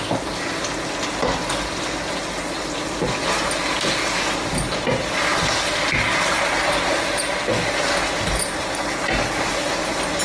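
Potato and aubergine curry sizzling in a non-stick wok on a gas burner, stirred with a wooden spatula that knocks and scrapes against the pan every second or two.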